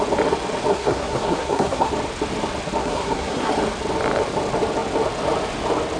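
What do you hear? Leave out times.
Darjeeling Himalayan Railway B class No.19 standing in steam in the cab, a steady rumbling roar and hiss with no change in pace, and a few faint clinks.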